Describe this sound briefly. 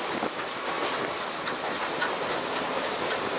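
Steam excursion train rolling along the track, a steady clatter and rumble of wheels and cars heard from an open car.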